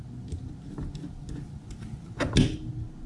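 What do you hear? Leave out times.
Hand work on a Solex PICT28 carburetor and its small metal parts on a towel-covered bench: scattered light clicks, taps and rustles of metal parts and a screwdriver.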